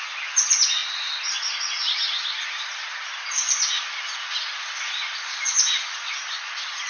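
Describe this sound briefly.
Birdsong: a steady stream of small birds chirping and calling.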